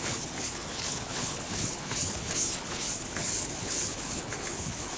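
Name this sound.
chalkboard eraser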